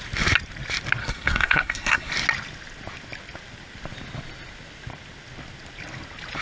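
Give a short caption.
Water sloshing and splashing as a salmon is held in the shallows by hand, with scattered sharp clicks and knocks in clusters.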